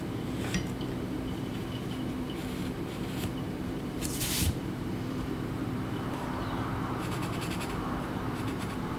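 Pencil scratching on paper in short strokes, with one sharper stroke about four seconds in and a run of light scratching near the end, over a steady low hum.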